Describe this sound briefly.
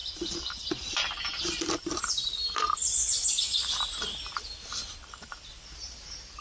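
Birds chirping in the background, with a few sharp clicks and knocks from hands working flour in a steel plate and handling a plastic jar.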